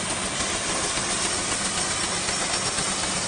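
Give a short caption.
J.I. Case steam traction engine running as it drives along, a steady loud mechanical noise with a low hum.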